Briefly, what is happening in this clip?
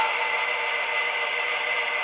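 HO-scale Atlas GP40-2W model diesel locomotive running with its onboard sound decoder, which plays a steady diesel engine sound through a small speaker, mixed with the whir of the model's wheels on the track.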